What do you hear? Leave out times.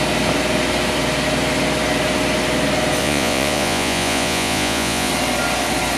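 Large vertical band sawmill running steadily while a log on its carriage is sawn into lumber: a constant machine noise with a steady hum and a high hiss.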